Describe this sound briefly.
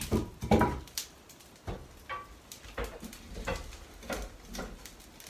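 Firewood being handled and fed into a wood stove: scattered knocks and clunks of logs and the stove's door.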